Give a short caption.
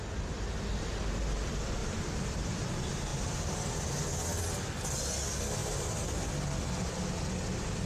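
Motor vehicle running with steady low rumble and road noise.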